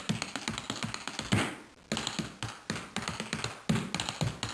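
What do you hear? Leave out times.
Rapid, dry tapping and clicking in a driving repeated rhythm.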